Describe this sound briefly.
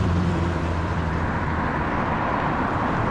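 Street traffic noise.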